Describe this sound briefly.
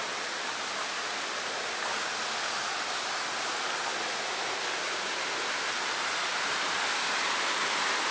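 Small waterfall pouring into a rock pool.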